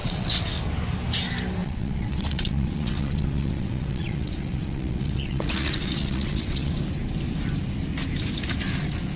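Dry sand-cement lumps being squeezed and crumbled by hand in a steel pot, with scattered sharp crackles of grit and one sharper click about five seconds in, over a steady low rumble.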